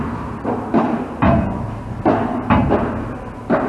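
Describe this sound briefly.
Padel rally: the ball struck by rackets and bouncing off the court, a dozen or so sharp hollow knocks at irregular spacing, each dying away slowly.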